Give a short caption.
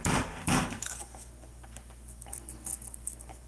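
Metal meat tenderizer pounding raw wild boar fillets on a plastic cutting board.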